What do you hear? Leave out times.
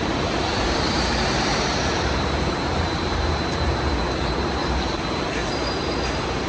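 City bus engine running as the bus pulls out and drives past, with a deep rumble, tyre and traffic noise, and a faint thin high whine held over much of it.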